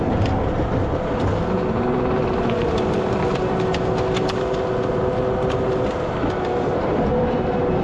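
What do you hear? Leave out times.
Skid steer's diesel engine running under load with a steady hydraulic whine as its front rake attachment pushes a log and brush. Scattered sharp clicks and cracks of wood and debris are heard.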